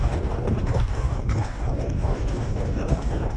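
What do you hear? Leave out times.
Wind buffeting the microphone of a rider-mounted camera on a mountain bike descending a rough dirt trail at speed, with the continuous rattle and rumble of the bike and tyres over the ground.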